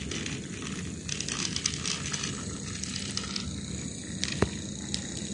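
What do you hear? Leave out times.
Battery-powered Railking toy locomotive running on plastic track, its small motor humming under irregular clicks and rattles from the wheels and track, running alone without its carriages on nearly drained batteries.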